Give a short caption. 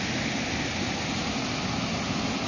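Waterfall rushing steadily: an even wash of water noise that doesn't let up.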